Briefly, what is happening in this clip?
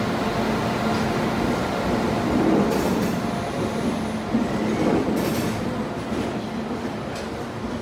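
Indian Railways WAP-7 electric locomotive and LHB coaches pulling into a platform.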